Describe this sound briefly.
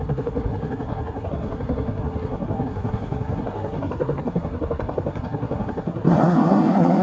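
Chinook tandem-rotor helicopter.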